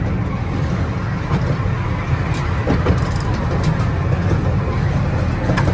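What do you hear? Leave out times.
The Currumbin Express tourist train running along its track, heard from on board as a steady low rumble with scattered clicks and rattles.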